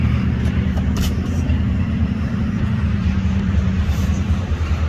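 Steady, low-pitched engine drone with a deep hum running underneath, dropping slightly in pitch around the middle.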